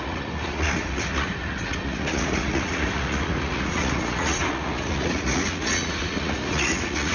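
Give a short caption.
Freight train of tank cars and covered hoppers rolling past close by: a steady rumble of steel wheels on rail, clicking over the rail joints, with frequent brief high-pitched squeals from the wheels.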